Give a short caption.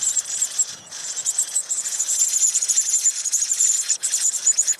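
Common blackbird nestlings begging for food.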